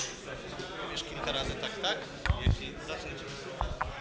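Indistinct voices in a hall, broken by low thumps from a live microphone being handled during a sound check: two close together about two and a half seconds in, the second the loudest, and another near the end.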